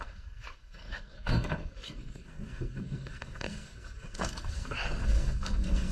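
Clatter and knocks of objects being handled, with one sharp, loud knock about one and a half seconds in, over a low rumble.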